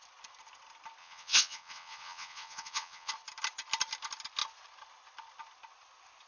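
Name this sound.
wrench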